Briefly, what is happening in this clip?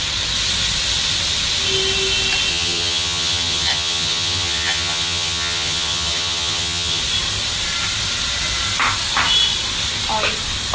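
Chopped vegetables sizzling in a metal pot, a steady frying hiss.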